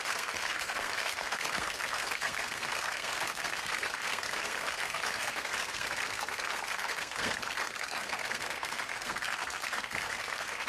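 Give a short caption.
A seated audience applauding together, dense steady clapping that breaks out all at once and keeps going without letting up.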